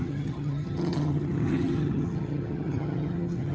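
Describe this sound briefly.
Racing buggy engines revving hard and easing off again and again on a dirt track, the pitch climbing and dropping with each acceleration, gear change and corner.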